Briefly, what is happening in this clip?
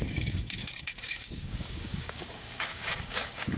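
Wind rumbling on the microphone.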